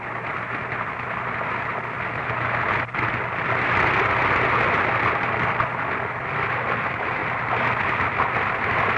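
Seawater spraying under pressure from a drill hole that has broken through to the sea: a steady hiss that grows louder about three and a half seconds in.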